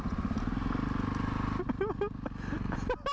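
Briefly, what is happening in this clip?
Motorcycle engine running at low, steady revs with a rapid, even pulse as the bike rolls along a gravel track.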